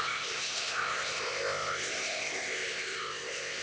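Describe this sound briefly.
Handheld electric sander running steadily and grinding against pool plaster, sanding down peeling plaster ahead of patching, with a high motor whine that wavers a little as it is pressed and moved.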